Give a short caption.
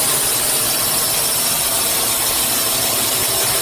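Steady hiss with a thin high-pitched whine running over it, unchanging and without any bangs or impacts.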